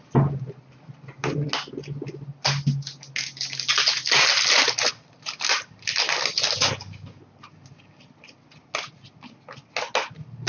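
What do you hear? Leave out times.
Hockey card pack wrappers being torn open and crinkled in several separate bursts of rustling, with small clicks and handling noises between them.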